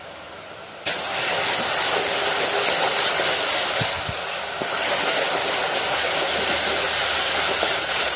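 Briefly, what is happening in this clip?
Ginger-garlic paste dropped into hot coconut oil and onions in a clay pot.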